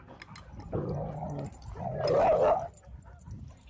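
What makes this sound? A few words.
dog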